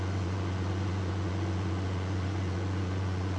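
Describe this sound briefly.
Caterpillar 336D L ME excavator's diesel engine running steadily under working load, a deep even hum.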